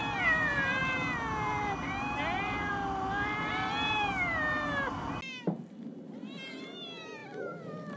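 Several cats meowing at once, loud overlapping drawn-out calls, begging to be fed. About five seconds in this drops to fainter, shorter meows.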